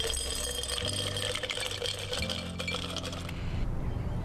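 Ice cubes poured from a stainless steel shaker into a glass mason jar mug, clinking and rattling against the glass for about three and a half seconds before stopping.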